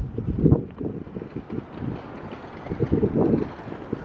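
Wind buffeting a handheld camera's microphone while walking outdoors: an uneven low rumble that swells in gusts, strongest about a second in and again near the end.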